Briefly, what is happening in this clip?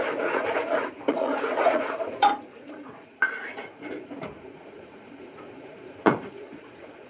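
A ladle scraping and stirring a thick onion-mustard paste with turmeric as it fries in an aluminium pot, a dense steady scraping with many small knocks.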